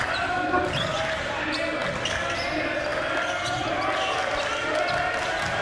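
Gym ambience at a basketball game: spectators' voices in a steady murmur, with a basketball being dribbled on the hardwood court and a few faint knocks.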